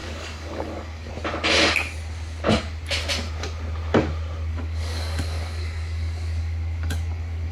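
A few scattered clicks and knocks, the loudest about four seconds in, and a short noisy rush about one and a half seconds in, over a steady low hum.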